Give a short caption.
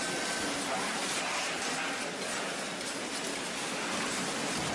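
Steady noisy din of a fish-processing hall, with a couple of brief knocks from fish being handled.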